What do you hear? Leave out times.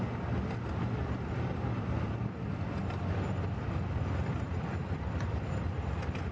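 Engines of several antique farm tractors running at low speed as they drive past in a line: a steady, loud, low engine drone.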